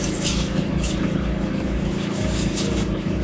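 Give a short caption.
Steady low mechanical hum of kitchen equipment, with a few short hissing rustles and light clinks from food being handled at the counter.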